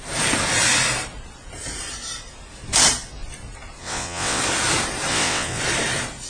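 A spirit level being slid and turned on an aluminium 3D-printer bed plate: two stretches of rubbing and scraping, with one sharp knock a little under three seconds in.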